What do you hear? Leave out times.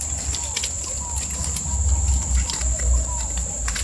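Coconut palm leaflets rustling and crackling as they are handled and woven into a basket, with a low rumble and a steady high whine behind.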